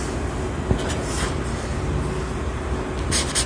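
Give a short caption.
Sharpie felt-tip marker scratching across lined notebook paper in a string of short strokes.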